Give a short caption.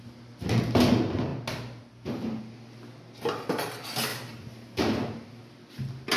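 A series of irregular knocks and clatters from objects being handled and set down, about ten in all, over a low steady hum.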